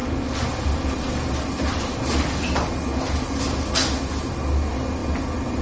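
A steady low rumble of room noise, with a few faint, short scratches of chalk writing on a blackboard.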